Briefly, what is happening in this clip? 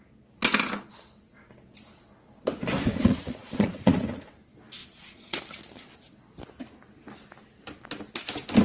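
Handling noises from hand work on telephone wiring: small wires, cable and plastic jack parts rustling and knocking.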